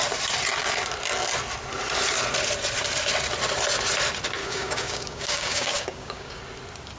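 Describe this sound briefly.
Sticker paper rustling and crackling in bursts as its backing is peeled off and the cut stencil pieces and roll are handled.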